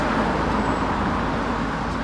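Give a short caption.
Town-centre street ambience.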